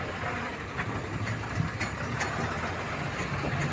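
A motor vehicle's engine running steadily as it drives over a rough gravel track, heard from inside the cab, with scattered light knocks and rattles as it bumps along.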